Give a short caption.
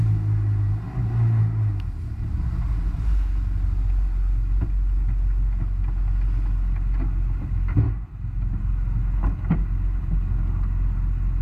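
Jet ski engine running fast through the water with its hull hissing.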